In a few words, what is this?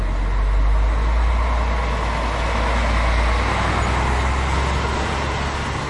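street noise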